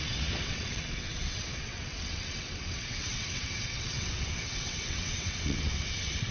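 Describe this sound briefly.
Covered hopper cars of a freight grain train rolling along the track, their steel wheels making a steady rumble on the rails with a faint high wheel squeal over it.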